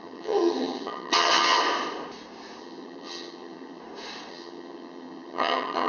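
A loaded deadlift barbell with its plates comes down onto the lifting platform with a sudden crash about a second in, ringing out over about a second. Quiet gym room sound follows, and a louder stretch of noise starts near the end.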